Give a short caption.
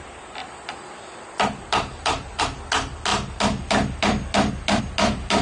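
Hammer driving nails into wooden boards.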